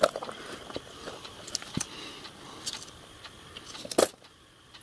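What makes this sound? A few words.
metal parts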